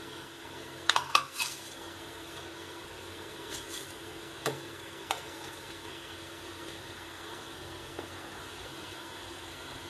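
A nonstick frying pan set down on a gas stove's metal grate: a quick cluster of metal clanks about half a second in, then two single knocks a few seconds later, over a steady low hum.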